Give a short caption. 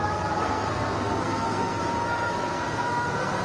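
A train running through.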